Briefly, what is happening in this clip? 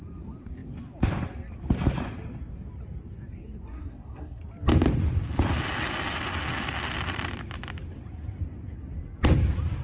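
Fireworks display.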